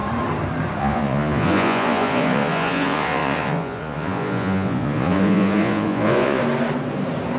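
Monster truck's supercharged V8 engine revving hard in several rising and falling surges as the truck is driven around and up onto two wheels.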